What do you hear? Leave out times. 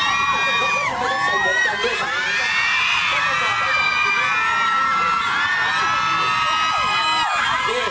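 Audience cheering and screaming, many high-pitched voices overlapping loudly.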